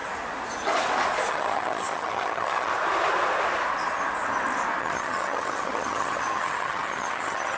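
Steady rushing noise of a passing vehicle that begins with a sudden knock about a second in and holds on through the rest, with faint high bird chirps over it.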